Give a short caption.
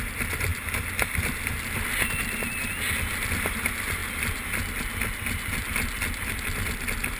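Wind buffeting a skydiver's camera microphone during the descent under an open parachute: a steady, rough low rumble with a rapid flutter.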